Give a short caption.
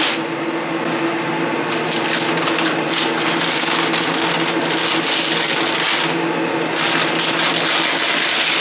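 Baking paper rustling and crackling with small knocks as baked pretzels are lifted and moved on a baking tray. A kitchen extractor fan hums steadily underneath.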